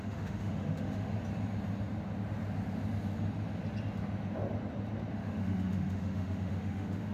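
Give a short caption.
Hitachi EX1200 high-reach demolition excavator running steadily, its diesel engine and hydraulics making a constant low rumble. A few sharp knocks and crunches come from its attachment working the building.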